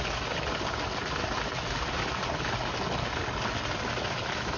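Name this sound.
water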